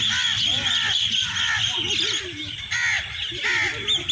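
Birds calling: a run of short, arching calls and high chirps, with a couple of louder calls about three seconds in.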